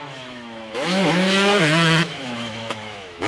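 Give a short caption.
2022 Husqvarna TC125's 125cc two-stroke engine revving hard. First come short throttle bursts.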